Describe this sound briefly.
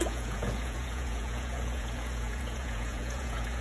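Water trickling steadily into a koi tank over a constant low hum.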